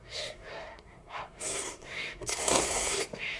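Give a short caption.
Close-miked eating sounds from a mouthful of spaghetti noodles: about seven short slurps and breaths in quick succession.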